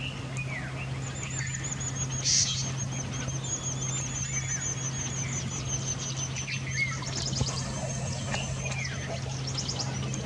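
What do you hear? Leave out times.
Bush ambience: birds chirping and a steady high-pitched insect drone that pulses in places, over a steady low hum.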